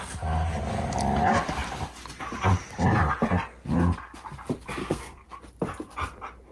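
Standard poodle making rough, low vocal sounds and breathing hard while play-fighting with a cat, followed by a run of short taps and scuffles that die away near the end.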